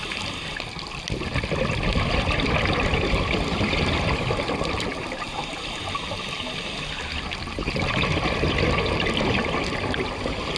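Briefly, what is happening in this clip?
Underwater sound of a scuba diver breathing through a regulator.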